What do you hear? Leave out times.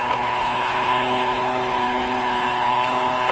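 Titan ZG20 20 cc two-stroke petrol engine of a large model Piper J3 Cub in flight, running at a steady speed and pitch. It slowly fades as the plane flies away.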